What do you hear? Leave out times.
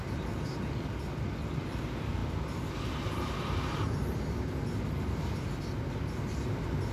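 Steady road and engine noise inside a moving car's cabin, with a few short swells of higher hiss.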